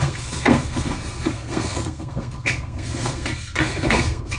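Sneakers being handled and set down: a knock about a second in, light rustling, then a louder knock or two near the end.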